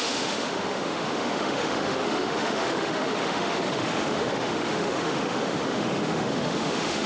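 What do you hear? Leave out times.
Sea waves breaking on a rocky shore: a continuous wash of surf.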